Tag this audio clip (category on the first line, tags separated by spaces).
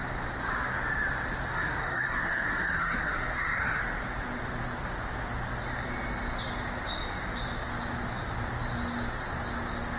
Soundscapes > Nature
raspberry-pi sound-installation data-to-sound phenological-recording natural-soundscape